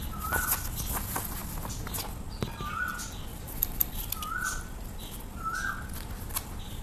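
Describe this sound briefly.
Paper and a craft sheet being handled on a cloth-covered table.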